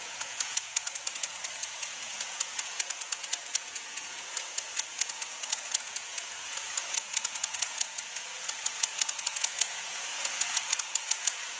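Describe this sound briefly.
Greenmax N-gauge model of a Tobu 50050 series electric train running along the track: a steady hiss with rapid, irregular clicking, getting a little louder as it goes.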